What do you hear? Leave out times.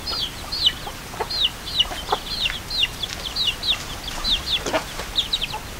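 Chicks peeping over and over in short, high, falling notes, with occasional lower clucks from the adult chickens.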